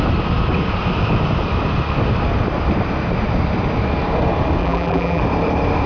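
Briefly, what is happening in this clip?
Motorbike ride through city traffic.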